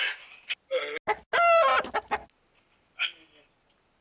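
A loud, high-pitched laughing squeal from a person, one held cry of about half a second. Short clicks come before it and brief bits of voice after it.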